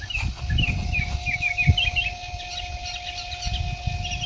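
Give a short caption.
Small songbirds chirping in quick series of short, high notes over a low rumbling noise.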